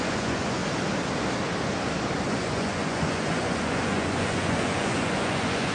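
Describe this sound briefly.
Ocean surf surging and foaming over a rocky shoreline, a loud, steady rush of churning water.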